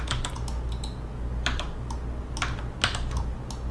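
Computer keyboard keys and mouse buttons clicking at an irregular pace, about a dozen separate clicks, over a faint steady low hum.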